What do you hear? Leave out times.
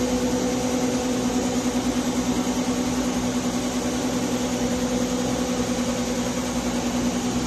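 CNC router running, its spindle giving a steady motor tone over a constant rush of machine noise.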